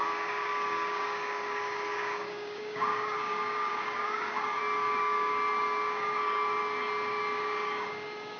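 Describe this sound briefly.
Hydraulic pump of a 1/14-scale RC excavator (LESU Komatsu PC360) whining steadily.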